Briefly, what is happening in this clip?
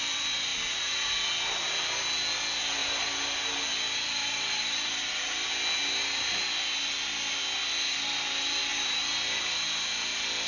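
Esky Belt CP electric model helicopter running steadily as it lifts off and hovers: a continuous high whine from the motor and gears over the hum of the spinning rotor.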